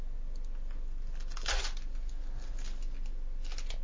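Bowman Chrome baseball card pack wrapper torn open with a sharp rip a little under halfway in, followed by about two seconds of crinkling as the cards are slid out.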